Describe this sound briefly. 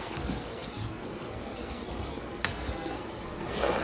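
Hands pressing and kneading a thick layer of cornstarch over crumbled gym chalk.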